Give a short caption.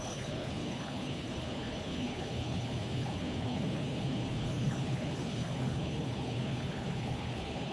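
Holz-Her horizontal beam saw and its dust extraction running.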